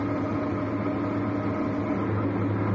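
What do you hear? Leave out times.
A road vehicle's engine running steadily while driving.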